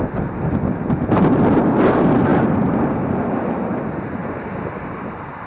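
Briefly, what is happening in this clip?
Heavy wind buffeting on the microphone, mixed with the rolling rumble of an electric scooter riding over a paved path and occasional knocks from bumps.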